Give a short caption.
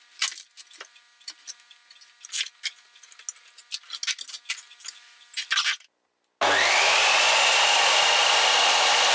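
Pieces of a broken wooden floorboard being pried and pulled out by hand: irregular cracking, scraping and clattering of wood.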